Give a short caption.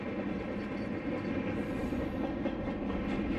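Union Pacific freight train rolling past close by: a steady, loud rumble and clatter of wheels on rail.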